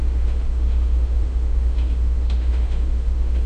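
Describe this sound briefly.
Computer keyboard keystrokes, a scattered run of soft clicks at an uneven, unhurried pace, over a steady low hum.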